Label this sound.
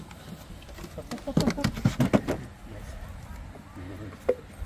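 dog paws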